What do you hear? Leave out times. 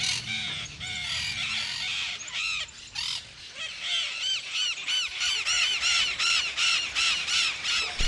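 Parakeets calling in a tree.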